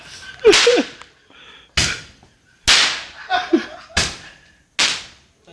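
Firecrackers going off: about six sharp, loud bangs at irregular intervals, each with a short echoing tail. Short shouts come between them.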